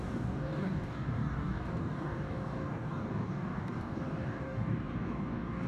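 Coleman Hanna car wash tunnel equipment running: a steady rush of water spray and machinery noise, with a faint steady hum underneath.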